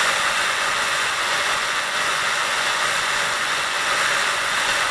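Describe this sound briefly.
Steady rush of wind on the microphone of a Honda CBR125R running at high speed, with the drone of its small single-cylinder engine underneath.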